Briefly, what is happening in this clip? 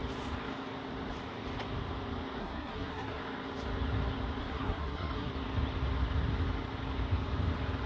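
Outdoor ambience.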